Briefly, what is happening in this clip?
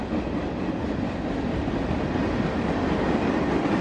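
Freight train rolling past, its cars' wheels clattering steadily over the rails.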